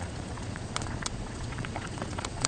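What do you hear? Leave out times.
Wood campfire crackling, with sharp irregular pops and snaps over a steady low hiss of the flames.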